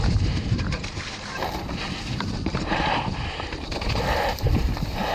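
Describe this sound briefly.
Mountain bike riding fast down a wet dirt trail: wind rumbling on the microphone, tyres running over wet dirt and puddles, and the bike rattling and knocking over bumps.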